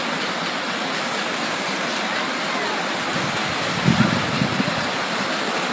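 Steady rushing of a fast, flooded river. A short cluster of low muffled bumps comes a little after halfway through.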